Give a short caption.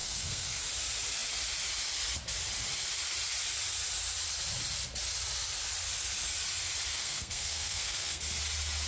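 Gravity-feed paint spray gun hissing steadily as compressed air atomises paint onto a car body.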